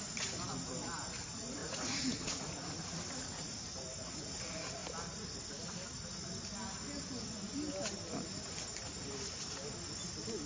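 Steady high-pitched drone of insects.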